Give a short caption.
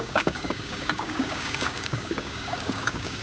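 Irregular knocks and clicks of an inflatable dinghy's outboard motor being handled by hand, over a steady wash of water against the hull; the motor is not running.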